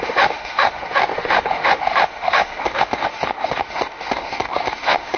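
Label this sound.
airsoft pistol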